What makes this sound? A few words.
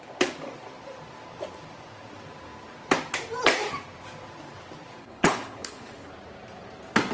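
plastic bottle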